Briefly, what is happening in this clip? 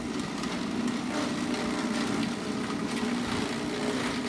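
Small grass chopper, belt-driven by an electric motor, running steadily while fresh grass is fed in and cut.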